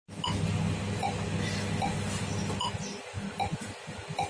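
Steady ticking: a sharp click about every 0.8 seconds, six in all, over a low hum that drops away about three seconds in.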